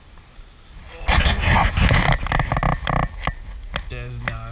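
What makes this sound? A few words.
fish splashing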